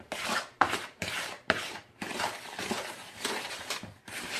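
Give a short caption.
Wooden spoon stirring dry flour mixture in a large plastic mixing bowl.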